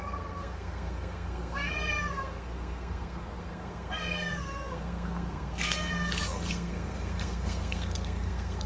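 Domestic cat meowing four times, each meow rising and then falling in pitch. A few light clicks and taps follow near the end.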